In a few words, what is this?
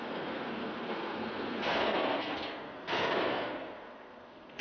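pistol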